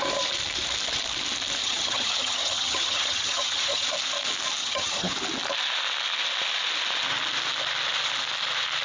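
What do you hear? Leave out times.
Water splashing and pouring as a metal pan and bowl are rinsed out.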